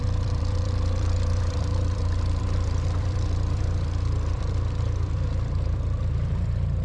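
Dinghy outboard motor running at a steady speed, heard close up.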